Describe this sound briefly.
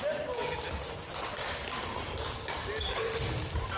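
Badminton play in a large, echoing sports hall: sharp racket hits on shuttlecocks, frequent and irregular, from this and neighbouring courts, over a constant babble of voices.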